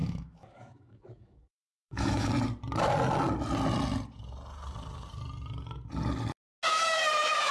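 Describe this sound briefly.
A lion roaring: a series of deep, rough roars and grunts with short pauses between them.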